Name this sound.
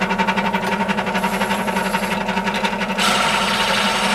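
drill press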